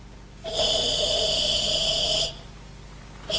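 A karateka's forceful ibuki breathing during a slow kata: one long, strained, hissing exhale of nearly two seconds starting about half a second in, then a short sharp breath near the end.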